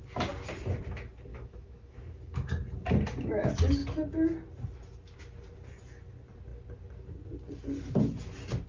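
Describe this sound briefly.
Light clicks and knocks of hair clippers and small tools being picked up and handled at a barber station.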